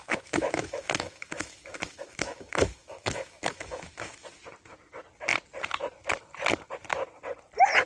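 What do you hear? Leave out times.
Siberian husky hunting a mouse in a tree stump: sniffing, snuffling and scratching at the stump and dry leaf litter with its nose and paws, a dense run of short scrapes and rustles, broken by a few sharp, louder sounds from the dog.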